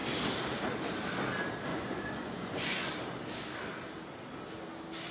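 R62A subway train running past, its steel wheels on the rails making a steady rumble. From about one and a half seconds in, a high steady wheel squeal sounds over the rumble, with several short higher screeches.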